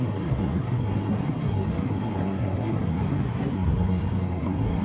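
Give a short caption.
Harley-Davidson Sportster 883's air-cooled V-twin running steadily while riding.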